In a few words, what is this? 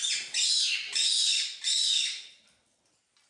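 animal call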